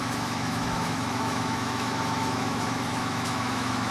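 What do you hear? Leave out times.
Engine of a roof-cleaning spray rig running steadily while the roof is sprayed.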